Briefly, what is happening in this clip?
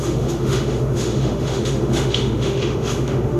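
Close eating sounds: wet chewing and mouth smacks with many short clicks, and the handling of fresh leafy greens being picked off their stems, over a steady low hum.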